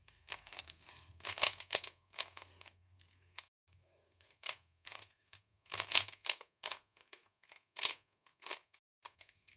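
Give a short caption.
A 3x3 twisty puzzle cube with ring-patterned faces being turned by hand during a solve: its plastic layers click and scrape in quick bursts of turns, with short pauses between them.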